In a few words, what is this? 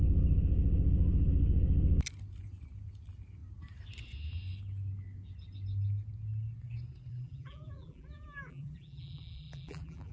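outdoor ambience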